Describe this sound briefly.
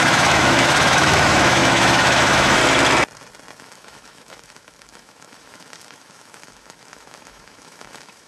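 Compact tractor's diesel engine running roughly with a knocking beat.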